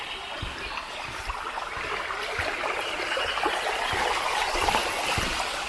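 Shallow rocky brook, the upper Lenne, burbling over stones under a footbridge. It grows louder about one and a half seconds in, with faint footsteps on the path.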